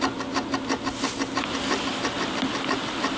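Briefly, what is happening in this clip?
Footsteps through tall dry grass.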